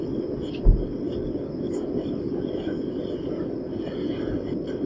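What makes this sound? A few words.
footsteps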